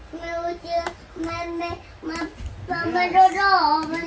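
A young girl singing softly to herself: a run of short held notes, then a longer wavering phrase that bends up and down near the end.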